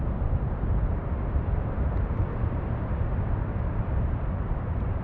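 Wind buffeting a GoPro's microphone on an exposed clifftop: a steady, rough low rumble that flutters in level.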